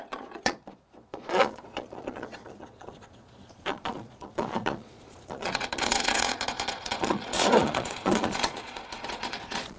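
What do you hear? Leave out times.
Steel nuts and washers clinking and rattling as they are handled and fitted onto threaded steel rods, with light knocks of plywood brackets among them. The sound comes in several bursts.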